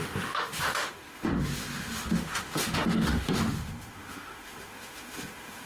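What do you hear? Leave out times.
Irregular knocks, clunks and clicks of objects being handled and set down.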